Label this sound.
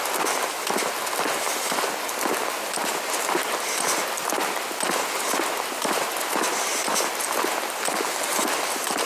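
footsteps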